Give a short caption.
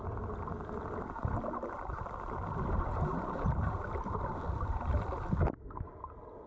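Muffled underwater noise heard through a camera held under the sea: water rushing and gurgling with low rumbles.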